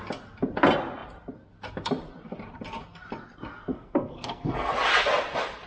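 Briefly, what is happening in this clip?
Irregular small clicks, knocks and scrapes of metal parts being handled: an air-conditioning refrigerant line and receiver-drier being worked into place at a car's condenser.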